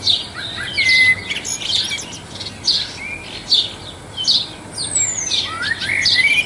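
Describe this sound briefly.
Small garden birds chirping and twittering around the seed feeders: many short, high chirps in quick succession.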